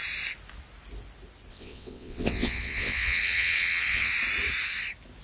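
Grass snake hissing: one hiss ends about half a second in, and a longer hiss of about two and a half seconds follows from just before the middle. The hissing is a defensive warning at being approached.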